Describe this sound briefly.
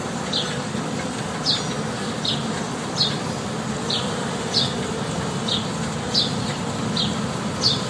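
Swarm of honey bees buzzing steadily around a hive.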